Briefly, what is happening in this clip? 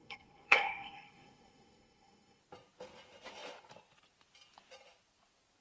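Cookware clatter from a frying pan on a portable gas stove.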